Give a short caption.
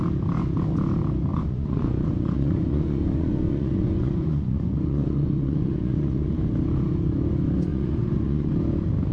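Dirt bike engine running as the bike is ridden over a rough forest trail, its pitch rising and falling with the throttle.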